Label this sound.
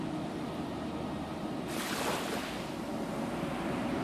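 ocean waves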